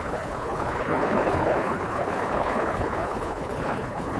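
Steady rush of sea waves washing against shore rocks, mixed with wind.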